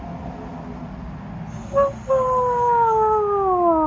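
A woman yawning aloud: a short vocal sound about two seconds in, then a drawn-out yawn whose pitch falls steadily for about two seconds.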